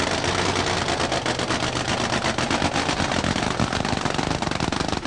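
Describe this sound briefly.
Supercharged drag-racing funny car engine running, its open exhaust firing as a very rapid, continuous crackle of pops.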